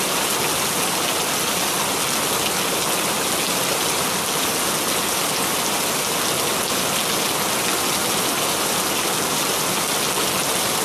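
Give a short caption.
Steady, even hiss like falling rain, with faint scattered ticks.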